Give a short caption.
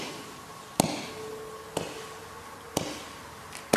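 WinCo Fireworks Fiesta (WP634) multi-shot consumer fireworks cake firing.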